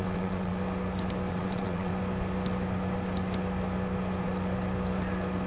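Steady background hum with a low constant tone and a couple of fainter higher tones, and a few faint light ticks scattered through it.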